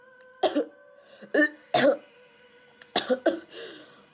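A man coughing about five times in short bunches, the cough of someone suddenly falling ill.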